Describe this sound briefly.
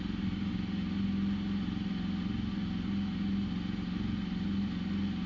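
Jawa motorcycle's single-cylinder engine idling steadily, the exhaust note even with no revving.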